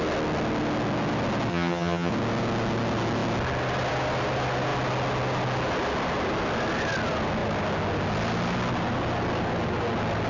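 Piston warbird engines running very loud, a steady rumble whose pitch shifts a little as the engines change speed.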